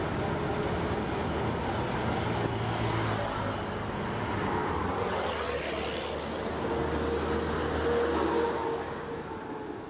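Large diesel tour bus approaching and passing close by, its engine running steadily and getting loudest a little before the end, with other road traffic around it.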